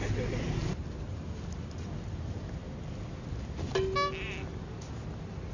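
Urban outdoor ambience with a steady low traffic rumble. About four seconds in, a car horn gives one short, flat-pitched toot.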